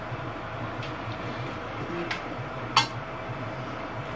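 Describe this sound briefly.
Steady low hum with a faint hiss, like a small fan running.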